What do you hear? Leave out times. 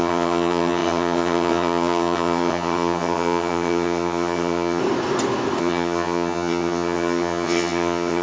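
Automatic jacket-ironing machine running with a steady blower hum.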